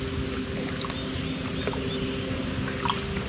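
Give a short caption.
Fishing boat on the water: a steady low hum with scattered light ticks and a few short high chirps.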